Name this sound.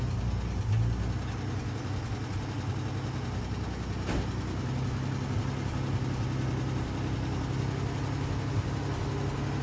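truck engine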